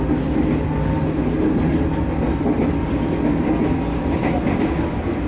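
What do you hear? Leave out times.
Electric commuter train running along the track, heard from inside the carriage: a steady rumble and hum.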